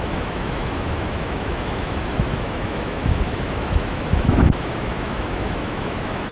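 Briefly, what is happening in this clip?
Insect chorus in a grassy field: a steady high-pitched buzz.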